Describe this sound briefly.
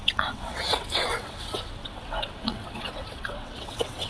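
Close-up eating sounds of biting into and chewing juicy braised meat: irregular wet smacks and clicks from the mouth.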